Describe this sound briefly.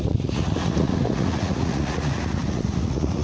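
Wind buffeting the microphone in a steady low rumble, over the wash of small choppy waves on the shore.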